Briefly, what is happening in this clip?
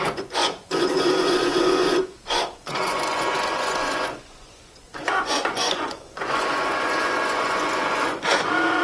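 Cricut Maker cutting machine cutting glitter heat transfer vinyl.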